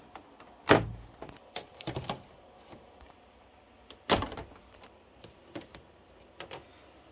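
Stiff clear plastic packaging cracking and snapping as a knife cuts along its seams and the panels are pried apart: two loud sharp cracks, about half a second in and about four seconds in, with smaller clicks and crinkles between and after.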